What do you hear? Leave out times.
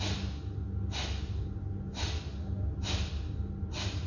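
Kapalabhati breathing.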